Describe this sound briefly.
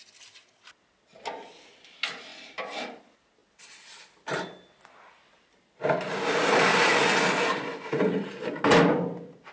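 Crisp lettuce leaves rustling and snapping in short bursts as they are pulled apart by hand.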